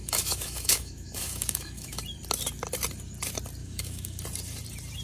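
Charcoal embers crackling and popping in irregular sharp clicks under a green coconut roasting in the fire, over a low steady rumble. The crackling stops near the end.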